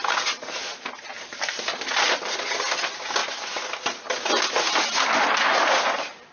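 Large rolled sheets of blueprint paper rustling as they are unrolled and leafed through by hand, with many sharp crackles; it stops about five and a half seconds in.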